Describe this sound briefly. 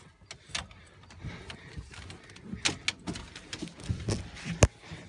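Irregular knocks, rattles and scrapes of gear being handled on a boat.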